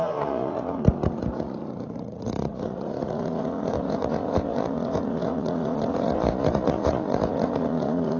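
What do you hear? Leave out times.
Home-built 550cc four-cylinder two-stroke engine made from Kawasaki S1 parts, running on open carburettors and unsilenced header pipes. It catches straight away on its first start.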